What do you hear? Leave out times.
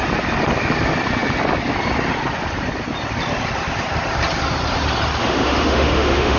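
Steady engine and road noise heard from inside a moving vehicle at highway speed.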